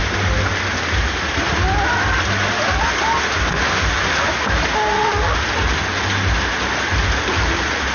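Steady hiss of rain falling on a corrugated metal roof, over an uneven low rumble. A few faint short chirps and two sharp clicks about a second apart come near the middle.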